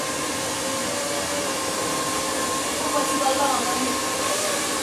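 Hand-held hair dryer running steadily, giving a constant rush of air with a steady motor whine.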